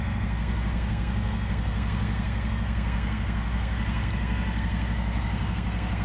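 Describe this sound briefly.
Harley-Davidson Milwaukee-Eight V-twin of a 2020 Road Glide Special idling through a newly fitted Arlen Ness Method clear air cleaner.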